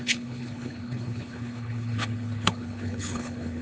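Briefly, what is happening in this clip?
Steady low machine hum holding one even tone, with a few faint clicks scattered through it.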